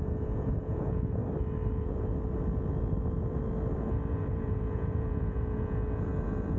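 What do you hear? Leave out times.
Kawasaki Ninja 250R's parallel-twin engine running at steady cruising revs under heavy wind rush.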